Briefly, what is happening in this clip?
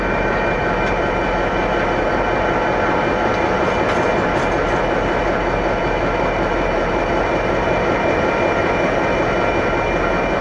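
Diesel-electric locomotives of the Union Pacific and Southern Pacific running loud and steady as they move slowly past.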